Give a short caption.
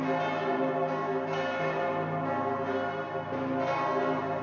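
Full peal of St. Stephen's Cathedral's bells, including the Pummerin, heard up close inside the bell chamber.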